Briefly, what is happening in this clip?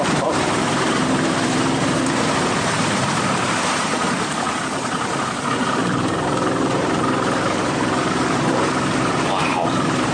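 A small boat's motor running low and steady, with light wind and water noise.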